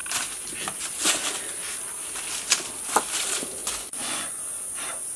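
Scattered rustles, scrapes and light knocks of a person climbing over rock and dry leaves, over a steady high-pitched insect buzz; the rustling stops about four seconds in.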